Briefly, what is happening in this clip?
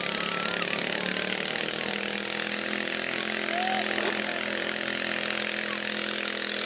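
Garden tractor engine running hard and steady under load as it pulls a weight-transfer sled.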